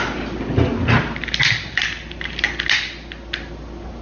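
A utility click lighter's trigger clicked over and over, a run of irregular sharp clicks with two loudest near the middle and end, while it is brought to a jar candle's wick; a soft low knock about a second in.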